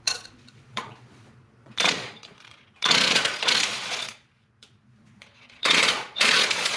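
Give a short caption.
Cordless impact wrench hammering on a tight camshaft sprocket bolt of a Toyota 1GR-FE V6, run on its highest setting (700 ft-lb). It goes in three bursts.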